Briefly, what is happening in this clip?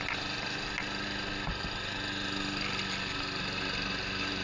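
Lawn mower engine running steadily through tall wet grass, with scattered sharp clicks and knocks.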